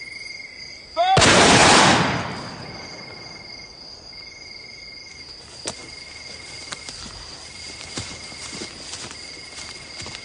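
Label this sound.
cricket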